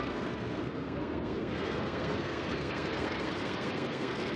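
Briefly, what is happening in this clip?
Wind buffeting the microphone: a steady, loud rushing noise.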